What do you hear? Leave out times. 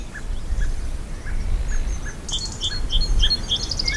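Several wild birds singing and chirping, a mix of quick repeated chirps and warbling phrases.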